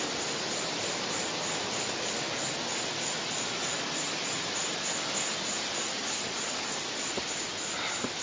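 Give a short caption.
High-pitched insect chirping in an even, pulsing rhythm over a quiet woodland background.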